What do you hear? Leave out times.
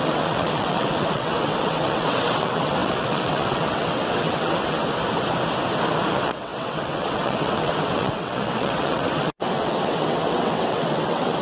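Small waterfall and creek rushing steadily.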